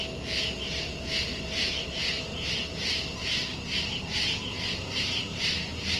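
Steady rhythmic high chirping, about four pulses a second, from a calling animal, over a constant low hum.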